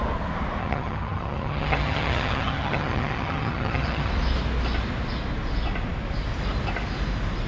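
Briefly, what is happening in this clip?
Street traffic: a steady rumble of cars and a city bus passing.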